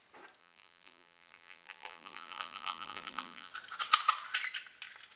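An oyster knife scraping and prying at an oyster's shell in quick rasping strokes, starting about two seconds in, with a sharp click of knife on shell just after four seconds.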